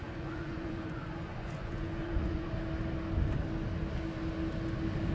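Airliner jet engines at low power: a steady low rumble with a constant hum, from an Embraer E170 on short final and a wide-body twin jet taxiing close by.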